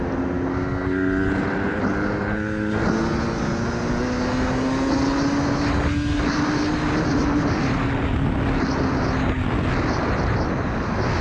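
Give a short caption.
Yamaha YZ250 two-stroke dirt bike engine running under way over a steady rush of noise.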